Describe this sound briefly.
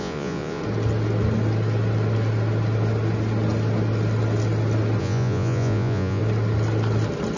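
Egg frying in a pan on an induction hob: a steady sizzle.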